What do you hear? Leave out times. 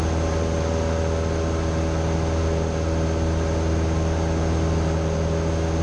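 Cessna 172's piston engine and propeller running steadily at high power in a go-around climb: a loud, even drone with a deep hum.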